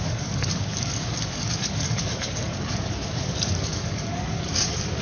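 Dry leaves and twigs crackling and rustling in scattered snaps as young monkeys scramble over them, over a steady low background noise.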